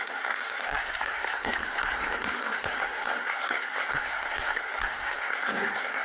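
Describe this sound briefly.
A hall audience applauds steadily.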